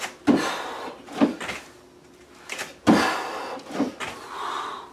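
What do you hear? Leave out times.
Bare feet landing with thuds on an aerobic step and rubber floor mat during jumping squats.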